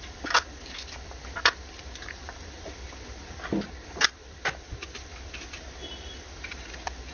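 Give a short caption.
Kitchen knife cutting flat beans on a wooden chopping board.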